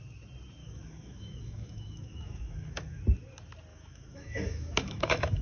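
Outdoor ambience: low wind rumble on the microphone and a few faint bird chirps. There is a single thump about halfway through, then a cluster of sharp clicks and rattles as a plastic sign board is handled.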